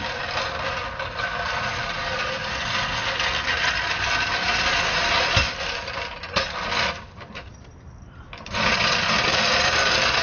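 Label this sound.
floor jack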